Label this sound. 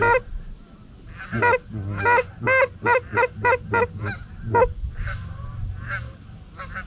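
goose call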